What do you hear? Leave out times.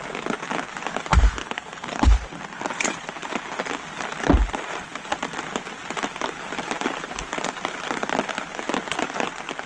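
An axe chopping small logs into kindling on a wooden stump.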